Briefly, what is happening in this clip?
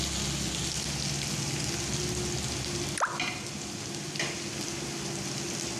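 Chopped shallots and green chillies sizzling in hot oil in a pan, lightly sautéed and softening, with a spatula stirring through them.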